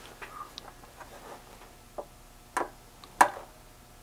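Small sharp clicks and taps from multimeter test probes being handled and set against a circuit board. They come at irregular moments, and the loudest is about three and a half seconds in.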